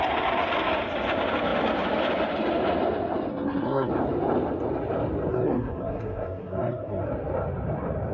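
Jet engine noise from a pair of Blue Angels F/A-18 Super Hornets flying past in formation: a steady roar whose higher tones slowly fade as the jets pull away.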